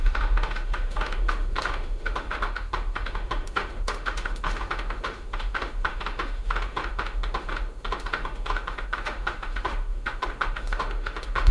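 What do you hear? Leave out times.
Footsteps crunching over broken glass and debris on a decayed floor: a dense, irregular run of small clicks and cracks.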